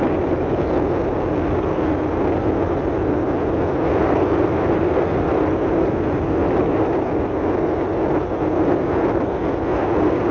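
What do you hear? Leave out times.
Car driving steadily along an unpaved dirt road, with engine and tyre noise running on without a break.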